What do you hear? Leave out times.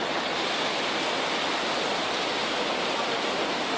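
Heavy rain pouring steadily onto a wet street, a dense, even hiss of downpour.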